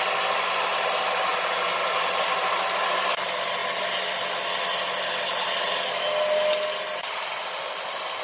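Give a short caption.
Band saw running, its blade cutting a curved line through a wooden board with a steady hiss.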